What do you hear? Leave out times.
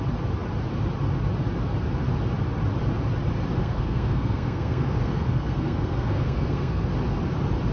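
Inside the cabin of a Citroën C3 1.0, whose three-cylinder engine is cruising at high highway speed of around 150 km/h. There is a steady low engine drone under an even rush of tyre and road noise.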